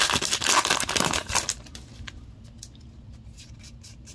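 A trading-card booster pack's foil wrapper being torn open and crinkled by hand. The crackling tear is loud for about the first second and a half, then stops, leaving a few faint ticks as the cards are handled.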